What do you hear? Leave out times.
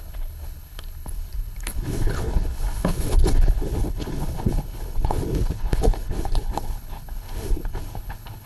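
Chewing and biting a thick matcha nut cookie close to the microphone.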